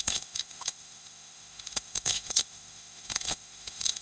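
Scattered sharp clicks and taps as small metal cable lugs and hand tools are picked up and set down on a truck bed liner, with the loudest click about two and a half seconds in.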